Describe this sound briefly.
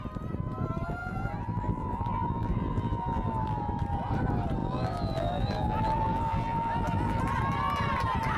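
Football spectators in the stands yelling and cheering through a play, many voices overlapping and rising and falling.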